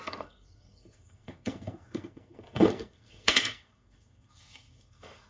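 A few brief, separate knocks and rustles of kitchen things being handled, the loudest about two and a half seconds in.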